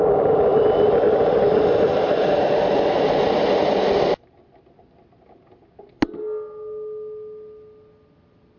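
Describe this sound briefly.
Rocket motor of an amateur space rocket burning during its climb.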